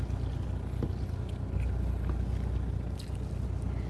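Fishing boat's engine running with a steady low hum, with a few faint clicks over it.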